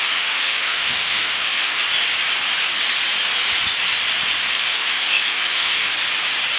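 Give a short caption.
A huge flock of birds calling all at once: a dense, steady chatter of countless overlapping chirps.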